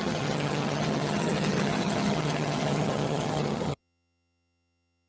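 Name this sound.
car engine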